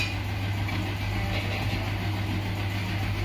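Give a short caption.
Steady low machine hum in a tyre-fitting workshop.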